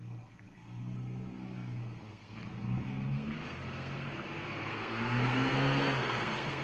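A motor vehicle engine out of sight, growing louder over several seconds as it draws near, its pitch shifting in steps with a rising hiss.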